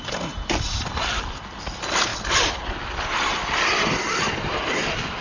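A few clicks and knocks as the Losi Super Baja Rey RC truck is handled and set down on snow. From about two and a half seconds in comes a steady noise of its electric drive and tyres as it drives off across the snow.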